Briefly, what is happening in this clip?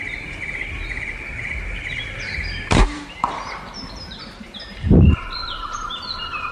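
Forest insects keep up a steady, fast-pulsing drone while birds chirp here and there.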